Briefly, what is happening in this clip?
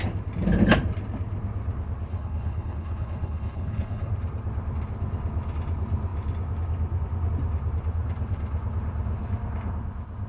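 Detroit Diesel 6-71 engine of a 1948 GMC Silversides bus running steadily as the bus creeps along, heard from the driver's cab.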